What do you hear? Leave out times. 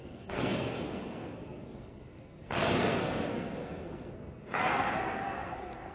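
Honor guard drill during a changing of the guard.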